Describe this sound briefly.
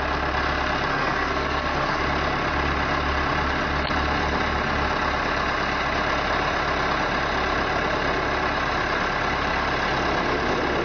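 David Brown 990 tractor's diesel engine idling just after a start.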